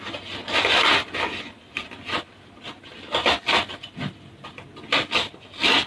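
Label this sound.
blister pack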